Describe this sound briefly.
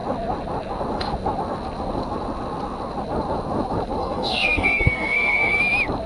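Mountain bike rolling fast over a dirt trail: a steady rumble and rattle of tyres and frame mixed with wind on the camera.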